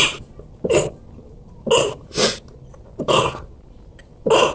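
A woman coughing in a fit, about six coughs roughly a second apart.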